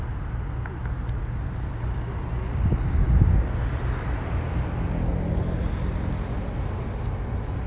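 Street traffic: a steady low rumble of passing vehicles. It swells briefly about two and a half seconds in, and a steady engine hum comes through midway.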